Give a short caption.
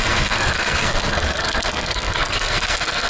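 Small electric rotisserie motor running with a steady whine as it turns a spit loaded with a whole lamb, with light mechanical clicking.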